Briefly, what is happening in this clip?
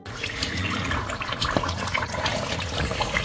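Chicken karahi sizzling and bubbling in its oil and tomato masala in a steel pot on a gas flame.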